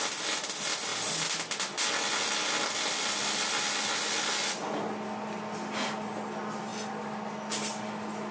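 Electric welding arc crackling and hissing steadily for about five seconds while a plug weld is laid in a VW bus body panel. The arc then stops, leaving a steady hum with a few short hissing blips.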